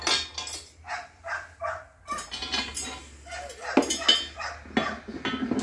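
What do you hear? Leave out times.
Steel jack stand's locking pin and chain clinking and clanking as they are handled.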